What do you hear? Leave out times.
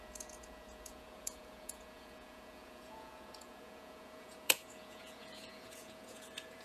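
Small screwdriver driving a tiny screw into a plastic model part: scattered faint clicks and ticks, with a few sharper clicks, over a faint steady hum.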